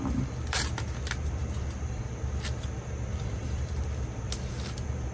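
A vinyl album's gatefold jacket being handled: a few sharp clicks and light rustles over a low steady hum.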